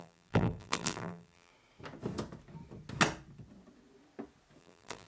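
Red hard carrying case of a Bernina sewing machine handled on a wooden table: a series of knocks and clunks as it is set down, unlatched and its cover lifted off, the loudest a little before three seconds in.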